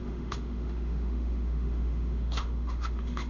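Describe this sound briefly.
Cookware and utensils being handled during cooking: scattered clinks and knocks of metal and dishes over a steady low hum.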